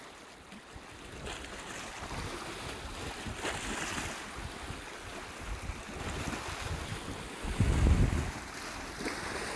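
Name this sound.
lake waves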